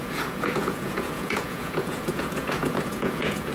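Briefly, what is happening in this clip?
A small hand screwdriver driving a screw into an Antec MX-1 external hard drive enclosure: scattered faint clicks and ticks of the driver tip and case being handled.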